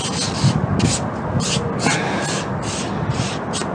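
Paper towel rubbed back and forth over an oiled flat steel blank, a short dry swish with each stroke, about three strokes a second.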